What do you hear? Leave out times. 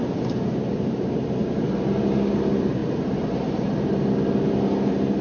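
Car driving at steady speed, heard from inside the cabin: a low engine hum under tyre and road noise.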